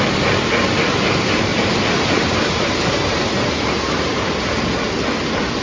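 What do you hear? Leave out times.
O gauge model steam locomotive running on the layout, its sound system giving a steady rhythmic chuffing hiss over the hum of the wheels and motor on the three-rail track.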